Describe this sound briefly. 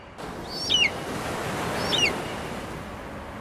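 Gulls calling.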